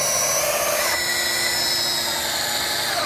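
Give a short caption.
Cordless drill driving a wood screw through a treated two-by-four backer rail into a four-by-four post.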